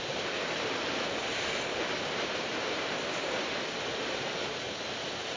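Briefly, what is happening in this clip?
Skis sliding over hard-packed groomed snow.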